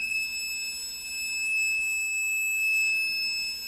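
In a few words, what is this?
train whistle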